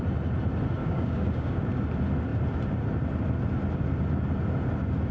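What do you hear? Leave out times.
Steady low rumble of road and wind noise in a car travelling at highway speed alongside a moving freight train.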